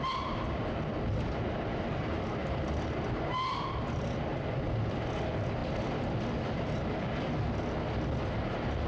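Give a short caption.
Restored IRT low-voltage subway train running at speed through a tunnel, heard from aboard: a steady loud rumble of wheels and running gear.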